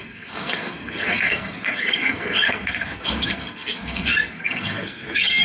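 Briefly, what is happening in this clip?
Canaries calling with many short chirps that sweep up and down in pitch, mixed with scattered sharp clicks and taps.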